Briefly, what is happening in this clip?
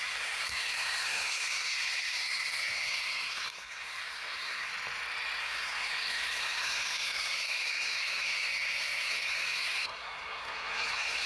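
HO scale model diesel locomotive running along the track: a steady mechanical whirr of the motor and gears with the wheels on the rails.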